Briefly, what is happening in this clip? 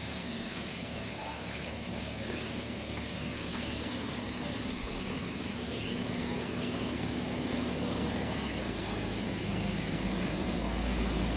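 Steady high-pitched drone of insects singing, with faint voices murmuring underneath.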